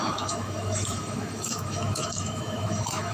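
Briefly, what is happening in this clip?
Metal fork and spoon clicking and clinking against a glass bowl while noodles are scooped.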